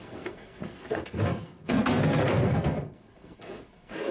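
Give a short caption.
A string of short knocks and bumps.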